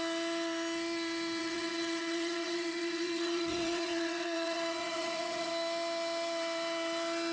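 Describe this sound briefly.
Scattered clicks, rattles and scraping for a while.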